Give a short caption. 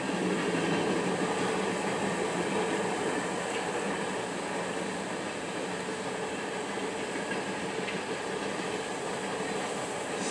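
Freight train of hopper cars rolling past at a grade crossing: a steady rumble and clatter of wheels on rail.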